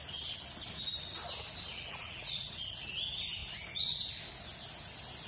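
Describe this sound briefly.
Wild birds calling over a steady high-pitched insect drone.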